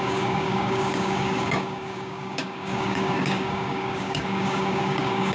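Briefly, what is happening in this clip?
Metal spoon stirring ground pork and chopped tomatoes in an enamel pot, with irregular clinks and scrapes as it knocks the pot, over a steady hum.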